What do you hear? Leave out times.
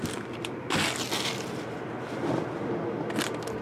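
Foil trading-card pack wrappers crinkling and crackling as the packs are handled.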